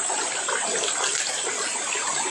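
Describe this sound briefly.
Steady rush of a small waterfall cascading over rocks in a mountain stream.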